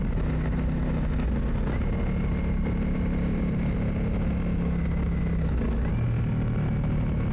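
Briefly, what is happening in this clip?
Motorcycle engine running on the move, its pitch stepping up and down several times, over a steady low rush.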